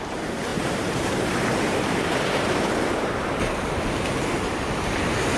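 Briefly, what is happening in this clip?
Ocean surf: waves breaking and washing in.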